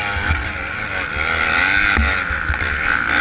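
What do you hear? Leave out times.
2015 Kawasaki KX250F single-cylinder four-stroke motocross engine racing, revving hard down the straights and dropping off into the corners, heard on board with wind noise.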